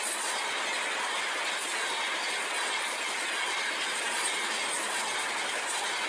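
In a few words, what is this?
train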